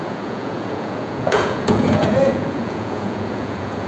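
A wall-mounted electric fan being gripped and adjusted by hand: two sharp clicks or knocks less than half a second apart, about halfway through, over a steady background hum.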